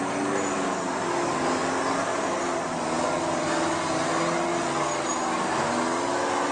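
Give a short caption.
Off-road racing rock buggy's engine revving up and down repeatedly, its pitch rising and falling as the driver works the throttle to climb a boulder section.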